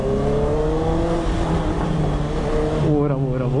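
Honda sport motorcycle's engine pulling under acceleration, its note rising steadily for about the first second and a half, then running on with road noise. A man's voice comes in near the end.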